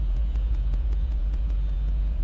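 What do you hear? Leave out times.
Busy street traffic of motorbikes, auto-rickshaws, cars and a bus: a steady, loud low rumble, with brief high tones here and there.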